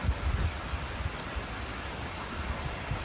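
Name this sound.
rain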